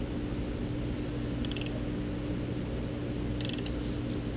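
Wrench tightening the oil filter cover bolt on a Ninja 250: two short runs of rapid metallic clicks about two seconds apart, over a steady low hum.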